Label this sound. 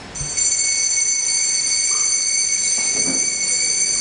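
altar bell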